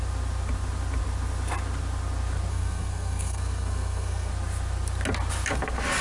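Steady electrical hum with hiss from the recording setup, with a few faint clicks and a couple of short sharper sounds near the end.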